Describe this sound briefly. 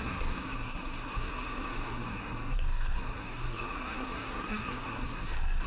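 ATV engine running under way on a trail, its pitch rising and falling again and again as the throttle opens and eases, with a few short knocks along the way.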